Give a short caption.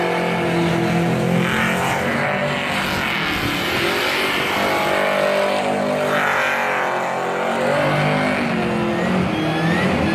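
Supercharged 6.0-litre L98 V8 of a VX Commodore revving hard and holding high revs during a burnout, its pitch rising and falling, over the steady squeal of the spinning rear tyres.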